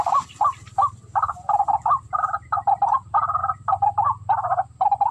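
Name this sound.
waterhen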